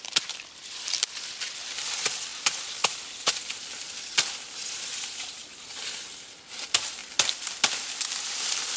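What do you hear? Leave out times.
A knife chopping through tall grass stalks: a dozen or so sharp, irregular cracks, with the rustle of stems and leaves between them.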